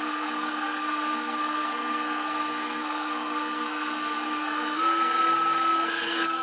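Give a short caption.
KitchenAid stand mixer's motor whining steadily as its wire whisk whips egg whites for meringue.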